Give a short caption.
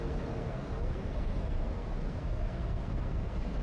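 Boat traffic on a river: engine rumble and water wash, with wind buffeting the microphone.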